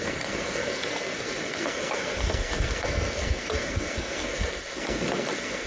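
Sparse raindrops falling, heard as faint scattered ticks and pats at irregular intervals, with a low intermittent rumble of wind on the microphone.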